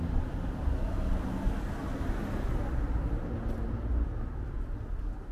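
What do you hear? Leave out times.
Road traffic on a narrow town street: cars driving past, a steady low engine and tyre rumble.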